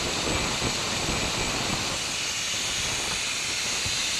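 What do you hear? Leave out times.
Angle grinder grinding steel square tubing: a steady high hiss and whine, with brief louder bumps here and there as the disc bites the metal.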